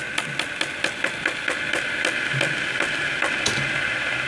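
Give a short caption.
Field recording of a skateboard being tapped, played back through long reverb and delay that give it a spacey wash.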